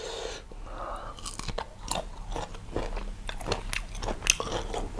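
A person chewing sour green grapes close to the microphone: a string of irregular crunches and wet clicks that gets busier after about the first second.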